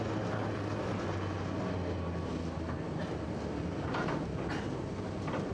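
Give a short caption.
Enshu Railway 30 series electric train with nose-suspended traction motors, heard from on board. The motors and gears keep up a steady low hum.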